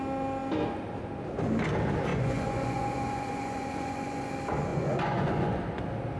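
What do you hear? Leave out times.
CNC steel beam processing line running with a steady machine hum that carries a couple of high tones.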